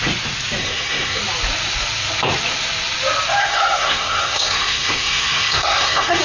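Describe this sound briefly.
Chicken pieces sizzling as they fry in a large aluminium wok over a gas burner, with a metal spatula scraping and clacking against the wok as the chicken is stirred.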